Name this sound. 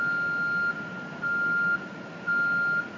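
warning beeper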